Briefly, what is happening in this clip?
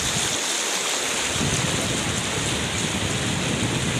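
Floodwater rushing in a steady hiss, with wind buffeting the microphone in irregular low gusts.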